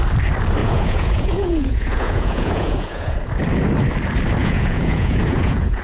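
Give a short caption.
Wind rushing over an action camera's microphone during a downhill ski run, mixed with the hiss and scrape of skis carving across chopped-up packed snow.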